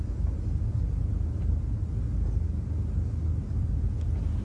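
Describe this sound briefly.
A steady low rumble of room ambience.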